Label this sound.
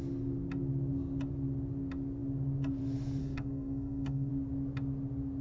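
clock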